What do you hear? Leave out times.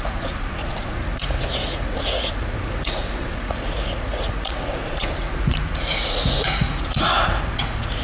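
Close-up eating sounds.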